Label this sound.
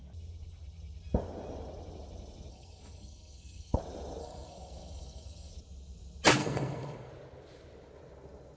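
gunshot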